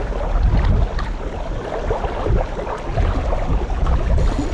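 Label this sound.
wind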